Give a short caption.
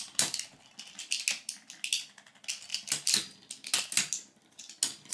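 Beyblade spinning tops clattering in a white tray: a rapid, uneven run of sharp clicks and knocks as the spinning tops strike each other and the tray's rim.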